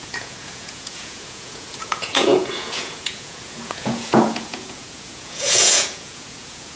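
Small handling noises from a nail polish bottle and brush: a few light clicks and rubs about two and four seconds in, then a short breathy hiss about five and a half seconds in.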